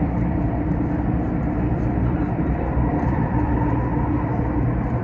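Inside a CRRC Changchun-built Tuen Ma line train carriage in motion: a steady low rumble of wheels on the rails, with a few faint steady hums over it.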